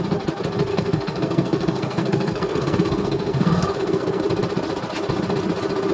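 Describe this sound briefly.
CNY E900 computerized embroidery machine stitching, its needle running at a steady rapid pace while the embroidery unit moves the hoop.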